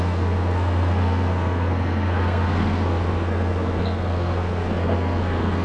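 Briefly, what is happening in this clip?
Airbus A340-300's four CFM56-5C turbofan engines running steadily at taxi power as the airliner taxis past: a steady low hum under a broad jet rush.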